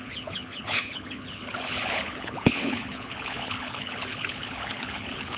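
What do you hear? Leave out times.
A crowd of farmed fish thrashing and splashing at the surface of the pond as they feed: a continuous patter of small splashes, with several louder splashes.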